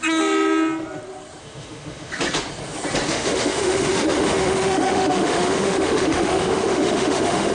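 Southern Class 377 Electrostar electric multiple unit sounding a short horn blast of just under a second, then running through the station at speed: a rising rush of wheel and rail noise with rapid clicks over the rail joints and a steady motor hum.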